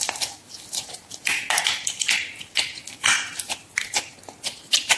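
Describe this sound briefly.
Clear glitter slime being squeezed and stretched by hand, making sticky crackling and small popping sounds.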